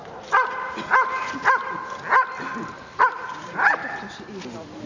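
German Shepherd barking at the protection helper while guarding him after letting go of the bite sleeve: six sharp, loud barks at roughly half-second to one-second intervals.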